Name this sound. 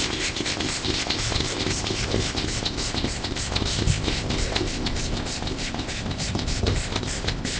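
spray bottle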